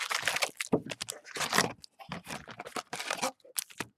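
Trading-card packaging being handled and torn open: crinkling wrapper and scraping cardboard in short, irregular bursts with brief pauses.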